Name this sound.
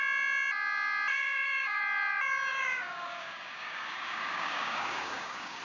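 siren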